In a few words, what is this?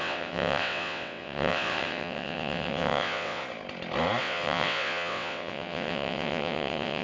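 chainsaw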